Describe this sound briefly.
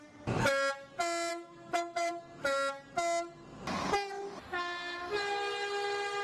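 British train two-tone air horns sounding in a rapid series of short blasts from several different trains, one clip after another, each often stepping between a higher and a lower note.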